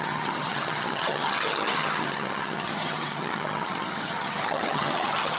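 Steady rush of running water, with light splashes coming in near the end.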